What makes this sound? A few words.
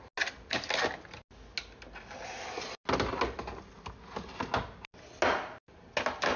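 plastic container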